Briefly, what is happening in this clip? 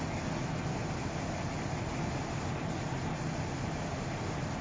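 Heavy diesel engine running steadily at idle, a constant low hum under an even mechanical rumble.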